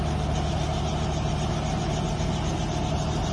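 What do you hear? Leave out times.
Light helicopter running on the ground at idle: a steady engine and rotor sound that grows louder as it is approached.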